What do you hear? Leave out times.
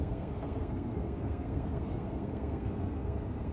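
Steady low mechanical rumble of a moving escalator running downward.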